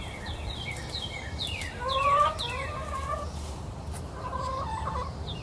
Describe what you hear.
Morning Spring Ambience - Early April
A recording of my backyard early April morning. Various birds, light traffic (far away), light breeze, and some occasional chickens. Can faintly hear me walking and doing some light chores around the yard (my apologies for that).
Spring, Rustic, traffic, Chickens, New, light, Ambience, backyard, Morning, Suburban, Birds, Atmosphere, April, Jersey, Early, neighborhood, Robins